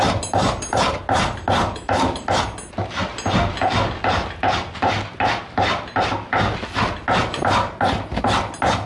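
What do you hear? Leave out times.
Hand plane shaving the corner of a wooden table leg to a chamfer in quick, short, repeated strokes, each a brief rasping scrape, with a couple of short pauses.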